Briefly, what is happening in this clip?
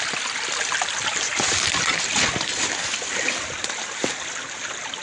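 Small forest stream trickling steadily, its hiss slowly fading, with a few snaps and rustles of footsteps in wet leaf litter and brush.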